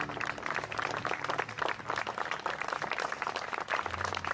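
A small crowd of guests applauding, many hands clapping in a dense, irregular patter.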